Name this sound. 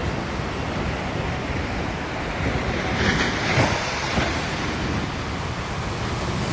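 ocean waves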